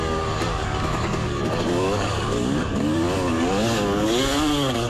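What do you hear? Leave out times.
Yamaha YZ250's 250 cc two-stroke single-cylinder engine ridden on a motocross track, heard from an onboard camera.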